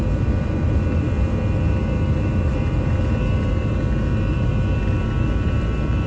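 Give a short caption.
Jet aircraft engines running at high power during a roll down the runway: a loud, steady roar with several whining engine tones over a deep rumble.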